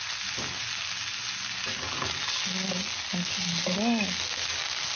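Hot oil sizzling steadily in a nonstick frying pan as a hotdog fries in it.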